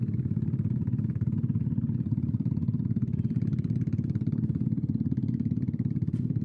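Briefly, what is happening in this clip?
An engine running steadily with a constant low drone, holding the same pitch and level throughout.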